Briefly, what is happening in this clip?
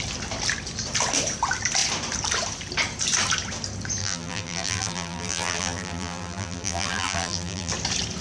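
Water sloshing and splashing as raw chicken pieces are rinsed by hand in a stainless steel bowl, with irregular splashes and drips as pieces are lifted and dropped back.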